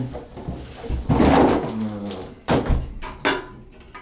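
Clutter being cleared off a tiled bathroom floor by hand: a cardboard box scraping and rustling, then a few sharp knocks as cans and a glass bottle are picked up and set down. A short low mumble comes between them.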